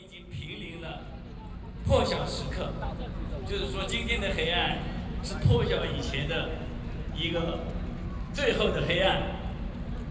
National Chiang Kai-shek Memorial Hall, Taipei - speech
Commemorate the Tiananmen Incident., Sony PCM D50 + Soundman OKM II
4 June, ~19:00